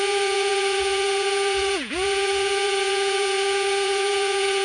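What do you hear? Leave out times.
Small DC motor of a homemade remote-control boat whining at a steady high pitch.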